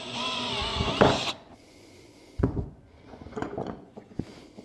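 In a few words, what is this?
cordless drill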